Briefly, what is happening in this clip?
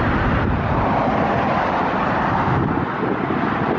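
Boeing 777 twin jet engines at takeoff power during its departure run: a loud, steady jet rumble, with gusty wind buffeting the microphone so the low end swells and drops unevenly.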